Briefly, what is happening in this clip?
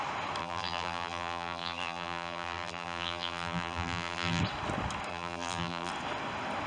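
Steady wind rushing through riverside trees, with small birds chirping on and off and a few light knocks.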